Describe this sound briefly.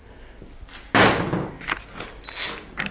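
Metal knocks and clicks of a socket and hand tools against a tie rod clamped in a bench vise, as the castle nut is worked off the old ball joint stud.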